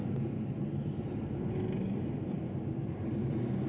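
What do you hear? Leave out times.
Steady low engine drone and road noise heard from inside a vehicle's cabin while it cruises along a highway.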